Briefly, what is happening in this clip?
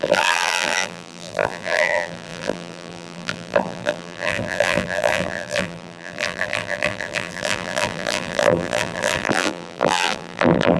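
Chef's knife chopping garlic, chilli and basil on a wooden chopping board.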